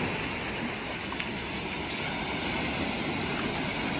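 Surf washing on the beach, a steady rushing noise, with wind on the microphone.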